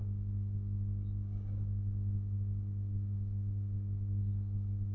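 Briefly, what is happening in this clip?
Steady low electrical hum with a ladder of overtones, unchanging throughout. Faint soft sounds from pigeons in the loft come through a few times.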